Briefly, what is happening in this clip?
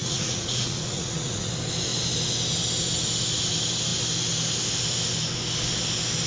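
Airbrush spraying solvent-based pearl paint: a steady high hiss of air and paint that swirls in tone as the brush moves, with brief breaks where the trigger is eased off. A steady low hum runs underneath.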